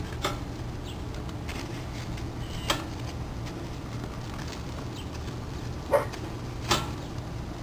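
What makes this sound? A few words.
grilling steak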